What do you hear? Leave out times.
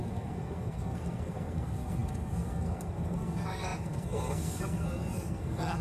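Car interior noise while driving: a steady low engine and tyre rumble.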